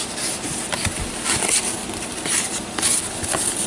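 Trading cards being handled and flipped through by hand: soft sliding swishes with a few light clicks, the sharpest about one and a half seconds in and again near three and a half seconds.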